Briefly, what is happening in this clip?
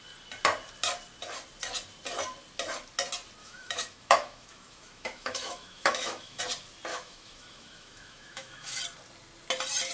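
Chopped onions sizzling in hot oil in a non-stick pot.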